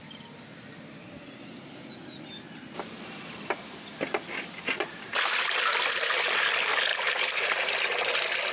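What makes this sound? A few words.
pouring water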